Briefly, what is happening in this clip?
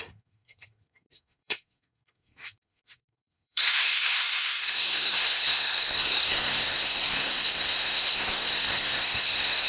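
A few light metal clicks and knocks.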